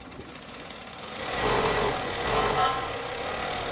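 Kansai 1404PMD four-needle chainstitch sewing machine, driven by its brushless motor, stitching through fabric at speed. It speeds up over the first second or two, runs fast and loud through the middle, and stops near the end.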